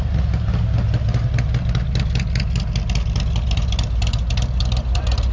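Harley-Davidson Milwaukee-Eight 114 V-twin, built with a 468 cam, S&S headers and SVT Jackhammer mufflers, running at low speed as the touring bike rolls in. It has a deep, uneven exhaust beat.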